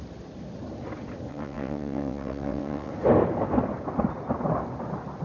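Thunder over steady rain: a low rumble builds from about half a second in, breaks into a sudden loud clap near the middle, then rolls on and dies away.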